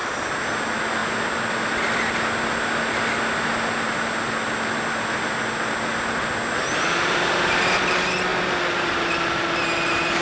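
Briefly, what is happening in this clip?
Bixler 2 RC plane in flight, heard through its onboard Mobius camera: a steady rush of wind over the camera with the electric motor and propeller humming underneath.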